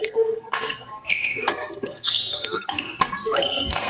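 Badminton rally on an indoor court: several sharp racket strikes on the shuttlecock, mixed with short high squeaks of court shoes on the floor.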